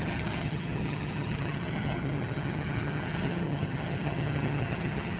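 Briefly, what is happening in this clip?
Tractor diesel engines running steadily as a cage-wheeled tractor tows a mud-stuck tractor out on a chain.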